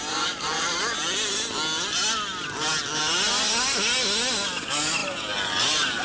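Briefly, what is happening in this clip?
Several radio-controlled buggies racing on sand, their small engines buzzing and revving up and down in pitch, overlapping, with short dips as they let off.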